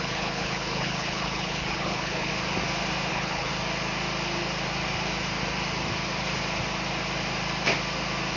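Steady background hiss with a low hum, and a single short click about seven and a half seconds in.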